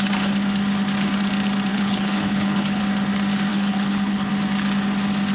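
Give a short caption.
John Deere 2038R compact tractor's three-cylinder diesel and its rear rotary cutter running steadily while mowing down dry corn stalks: a loud, even drone with a steady low hum.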